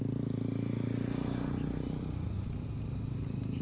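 A small motorcycle engine running close by as it passes, a steady low hum that turns rougher and a little softer after about two seconds.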